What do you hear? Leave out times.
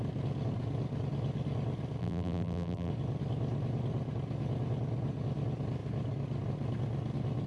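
The original 1971 Pontiac Bonneville's 455 V8, a two-barrel car with single exhaust and points ignition, is running steadily while it warms up after a cold start without choke.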